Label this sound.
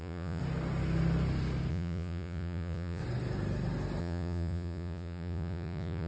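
vehicle rumble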